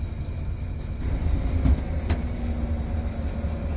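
Heavy recovery truck's diesel engine running steadily under crane work, with metal clanks about two seconds in, the sharpest one a moment later, as the rusted armoured-car hull swings on its lifting chains.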